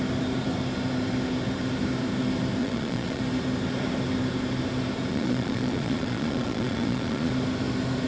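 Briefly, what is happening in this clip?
Paint spray booth's ventilation fans running: a steady hum over an even rush of moving air.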